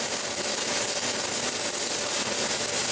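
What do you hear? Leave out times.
Stick (MMA) arc welding with a 3.25 mm basic electrode at 100 amps on a Weldkar 1630 inverter.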